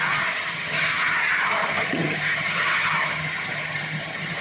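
Chicken, onions and spices sizzling in a frying pan while a wooden spoon stirs them in repeated scraping strokes, with one sharp knock about two seconds in. The masala is being fried to bring out its aroma.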